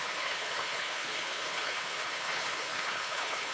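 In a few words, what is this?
steam locomotive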